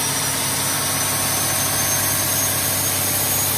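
Cummins 855 Big Cam 14-litre six-cylinder diesel running steadily under full load on an engine dyno at about 1800 RPM, fuelled on straight heated canola oil.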